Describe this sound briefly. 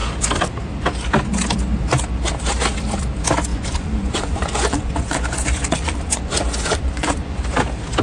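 Capri Sun foil drink pouches crinkling and clicking as they are handled and set into a plastic bin in a fridge. Under them runs a steady low rumble from construction work.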